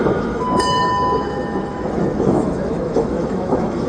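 Ring bell struck once about a second in, its metallic tone ringing out and dying away over about a second, over crowd chatter and shouting. It signals the start of the round.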